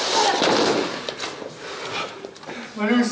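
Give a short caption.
A staged stage fight between actors: scuffling and a few sharp knocks.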